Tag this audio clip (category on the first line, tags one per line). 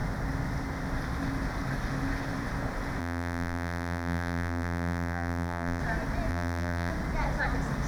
Soundscapes > Nature
alice-holt-forest
data-to-sound
Dendrophone
soundscape